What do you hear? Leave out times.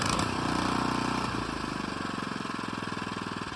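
Single-cylinder four-stroke 79cc Predator engine on a long-tail mud motor, running with a steady idle chug.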